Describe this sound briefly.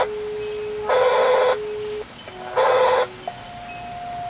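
Wind chimes tinkling on and off.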